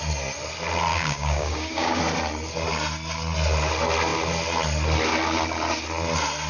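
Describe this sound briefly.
Radio-controlled model helicopter in flight: its motor and rotor whine keep rising and falling in pitch as it manoeuvres.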